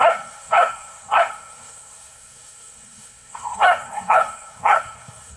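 A dog barking in two runs of three short, sharp barks about half a second apart, with a pause of about two seconds between the runs and a brief whine leading into the second run.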